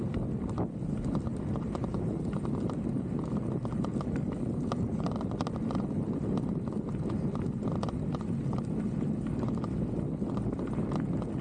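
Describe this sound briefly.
Mountain bike rolling over a dirt road with a handlebar-mounted 360 camera rattling in a loose mount: a rapid, continuous clatter over the rumble of tyres and wind.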